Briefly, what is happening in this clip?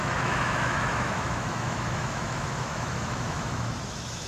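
Steady road traffic noise.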